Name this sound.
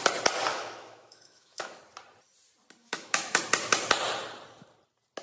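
hammer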